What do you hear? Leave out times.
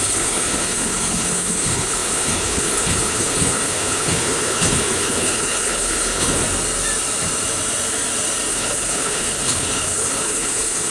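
Handheld hair dryer blowing steadily with an even, unbroken hiss of air, drying a dog's wet fur.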